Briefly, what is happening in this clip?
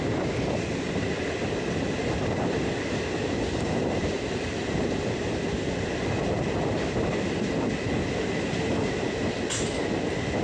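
Passenger express train running at speed, heard from a coach doorway: a steady, loud rumble of the wheels on the rails.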